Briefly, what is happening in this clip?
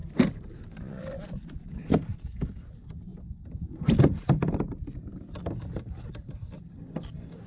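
Irregular knocks and bumps against a plastic kayak as a small smoothhound shark is held and unhooked, over a steady low rumble.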